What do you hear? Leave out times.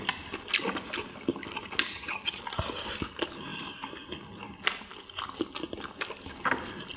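Several people eating at once: wet chewing and slurping, with wooden chopsticks clicking against ceramic bowls and plates.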